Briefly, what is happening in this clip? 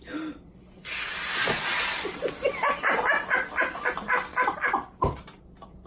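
Hiss of a plastic soda bottle being opened.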